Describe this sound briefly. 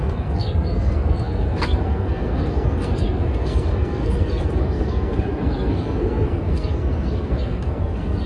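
Outdoor ambience: a steady low rumble like road traffic, with birds chirping briefly now and then.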